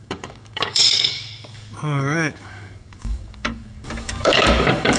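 Ratcheting box-end wrench clicking rapidly as nuts are tightened onto brass through-bolts in the wooden hull, starting about four seconds in. A single metal clink comes about half a second in.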